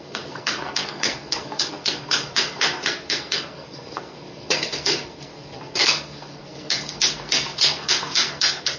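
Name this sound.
pomegranate tapping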